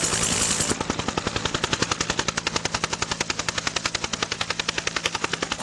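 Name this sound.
helicopter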